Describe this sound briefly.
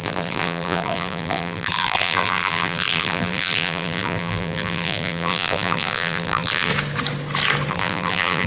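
Pit bulls panting and eating raw duck necks and meat: irregular bursts of wet chewing, biting and crunching come and go, over a steady low hum.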